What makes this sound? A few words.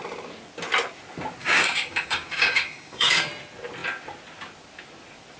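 hand tool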